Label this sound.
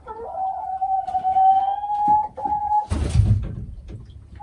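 chicken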